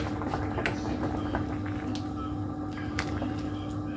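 Pot of spaghetti boiling on an electric stove: faint bubbling with scattered light ticks over a steady low hum.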